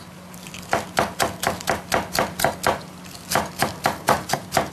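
Chinese cleaver chopping green onions into shreds on a wooden cutting board: quick, even chops about four a second, starting about a second in, with a short pause near the middle before the chopping resumes.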